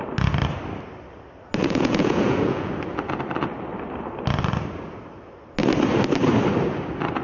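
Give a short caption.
The 'Flashy' multi-shot firework cake by Primed Pyrotechnics firing its barrage.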